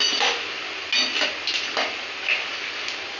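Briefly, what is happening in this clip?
Perforated steel skimmer scraping and clinking against a frying pan as boondi are stirred in hot oil.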